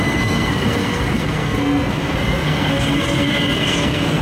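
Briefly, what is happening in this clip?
Southern Class 377 Electrostar electric multiple unit moving past close by, its wheels rumbling on the rails.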